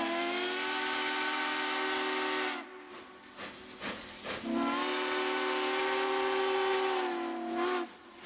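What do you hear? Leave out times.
Southern Pacific 4449 Daylight steam locomotive's chime whistle sounding three long blasts, each one chord of several notes that sags slightly in pitch as it ends.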